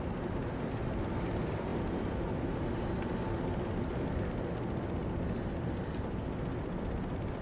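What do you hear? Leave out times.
Steady rush of wind on a chest-mounted action camera's microphone, with the rolling noise of a bicycle being ridden.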